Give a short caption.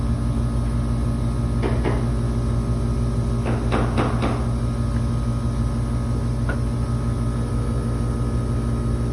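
Steady electrical and mechanical hum of a running R-410A air-conditioning system's compressor, which is running on high head pressure from a dirty coil.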